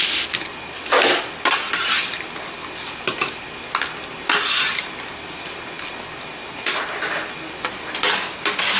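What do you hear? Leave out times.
Dishes, pots and metal utensils clattering and clinking in irregular bursts as food is handled and served, with a scattering of louder clanks.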